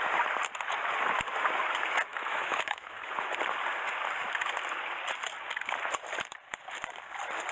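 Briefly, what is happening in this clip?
Someone moving quickly on foot through dry grass and brush beside a shallow creek: steady rustling of vegetation against clothing and the body, with footsteps and splashes of water.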